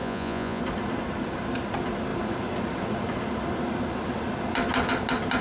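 A metal spoon tapped about five times in quick succession against the rim of a stainless steel saucepan near the end, over a steady hiss.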